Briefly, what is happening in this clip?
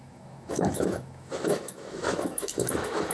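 A small dog barking and growling in play, ending in a quick run of short, sharp barks.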